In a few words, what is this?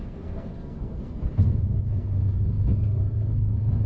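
outboard motor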